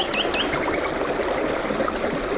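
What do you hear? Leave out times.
Nature ambience: water running steadily.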